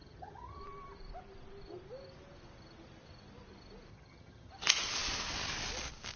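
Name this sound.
match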